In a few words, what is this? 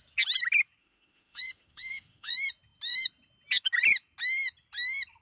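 bulbul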